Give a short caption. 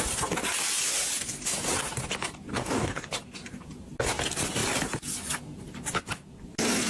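Close-up handling of packaging.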